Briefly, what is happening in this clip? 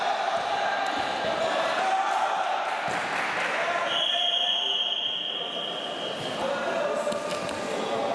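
Freestyle wrestling bout in a large, echoing sports hall.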